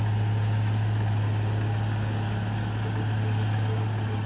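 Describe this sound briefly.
Diesel engine of a heavy earthmoving machine running steadily, its low note shifting a few times as the load changes.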